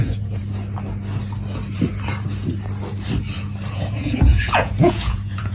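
A chow chow and a St Bernard fighting, with short dog vocal sounds: a few faint ones early on, then three louder ones in quick succession about four and a half seconds in.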